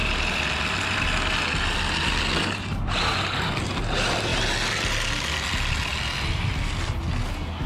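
Traxxas Rustler 4x4 VXL RC car driving on hard 3D-printed plastic drift tires: a continuous rattling, grinding scrape of the plastic tires sliding on asphalt, mixed with drivetrain noise. It dips briefly about three seconds in and again near seven seconds.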